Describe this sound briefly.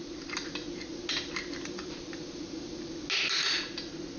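A small hammer lightly tapping a drift punch, metal on metal, to seat the case filter screens into a 700R4 automatic transmission's aluminium case. The taps come in about eight short bursts of quick strokes, with pauses between.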